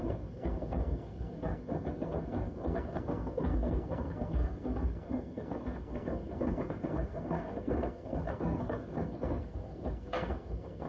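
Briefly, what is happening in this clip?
Miele WKR570WPS front-loading washing machine drum turning a wash load: soapy water sloshing and wet clothes thudding irregularly.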